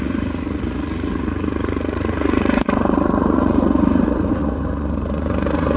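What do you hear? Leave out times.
Eurocopter EC225LP helicopter flying low and close, its rotor beat and twin turboshaft engines growing steadily louder as it approaches.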